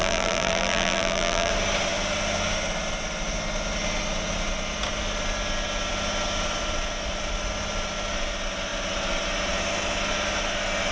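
Kubota compact tractor's diesel engine running steadily at a constant speed as the tractor drives and works its front loader.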